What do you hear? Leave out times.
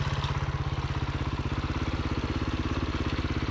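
Dirt bike engine running steadily at low speed.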